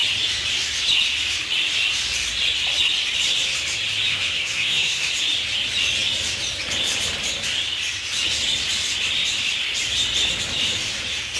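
A flock of budgerigars chattering together: a steady, dense, high-pitched warble of many overlapping chirps.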